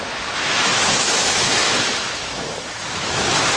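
Sea waves washing onto the shore: one wave swells and fades about one and a half seconds in, and a smaller one follows near the end.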